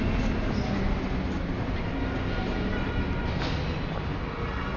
"Marché en plein air le samedi après-midi aux temps du COVID19" Soundwalk
Saturday March 28th 2020. Walking San Salvario district and crossing the open-air market of Piazza Madama Cristina
Eighteen days after emergency disposition due to the epidemic of COVID19.
Start at 3:03 p.m. end at 3:35 p.m. duration of recording 31'34''
The entire path is associated with a synchronized GPS track recorded in the (kmz, kml, gpx) files downloadable here: